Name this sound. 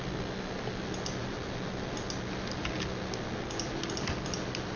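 keyboard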